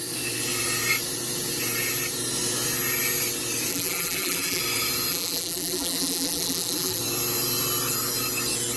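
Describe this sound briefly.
Bandsaw running and cutting through a block of hardwood, a steady motor hum under the hiss of the blade.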